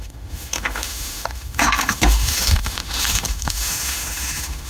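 Handling noise from a large firework shell being lowered on its fuse into a mortar tube: irregular scraping, rustling and clicks, with a dull knock about two seconds in.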